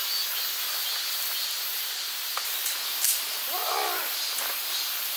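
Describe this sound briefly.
Outdoor campsite ambience: a steady high hiss, with a few light clicks.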